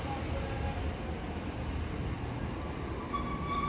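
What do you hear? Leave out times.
A Class 153 diesel railcar pulling into a station platform.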